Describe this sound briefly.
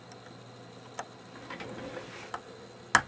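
A few faint plastic clicks and handling.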